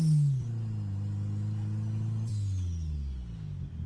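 Turbocharged VW Voyage engine heard from inside the cabin as the driver lifts off the throttle. The engine note drops with a falling hiss at the start, holds steady, then drops again with a second, fainter hiss about two and a half seconds in as the car slows.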